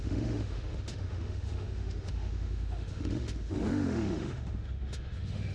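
Yamaha Raptor quad's engine running and revving under throttle, pitch rising and falling as the machine is ridden into a wheelie, with scattered clicks and clatter.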